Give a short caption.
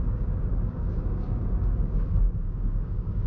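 Audi A1 1.6 TDI diesel car being driven, a steady low engine and road rumble.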